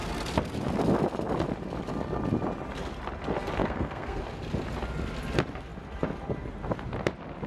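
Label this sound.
fireworks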